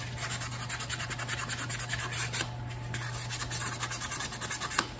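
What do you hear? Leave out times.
A rag scrubbing dirt off an e-bike's bottom bracket spindle: rapid rubbing and scratching strokes with short pauses.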